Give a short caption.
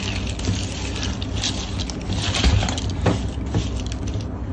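Cardboard jigsaw puzzle pieces being broken apart and shuffled by hand on a wooden tabletop: a scattered clatter and rustle.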